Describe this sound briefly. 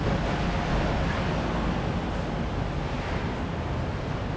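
Steady wind buffeting the microphone: an even, low rumbling hiss with no separate sounds standing out.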